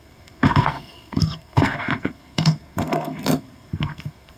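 Irregular clicking and clacking of fingerboards being handled against a plastic storage drawer, a dozen or so sharp, uneven clicks.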